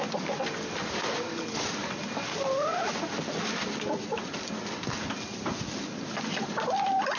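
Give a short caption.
Ex-battery hens clucking while pecking at a clump of grass, with scattered sharp clicks and rustles.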